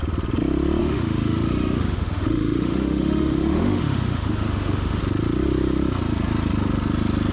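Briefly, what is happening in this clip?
Off-road dirt bike engine running hard, its revs rising and falling continuously as the throttle is worked and gears change, with some rattle from the machine.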